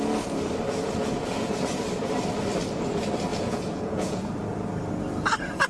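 Camaro 1LE's V8 with long-tube headers, its engine and exhaust drone heard from inside the cabin. It holds fairly steady revs just after a hard pull. A few short sharp sounds come near the end.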